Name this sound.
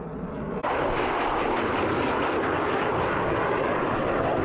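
jet engine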